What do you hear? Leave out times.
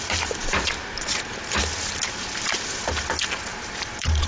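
Close-miked chewing of spicy steamed crab and seafood.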